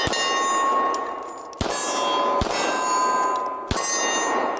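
Hudson H9 9mm pistol firing a string of shots a second or so apart. Each shot is followed by the clang and long ringing of a struck steel target.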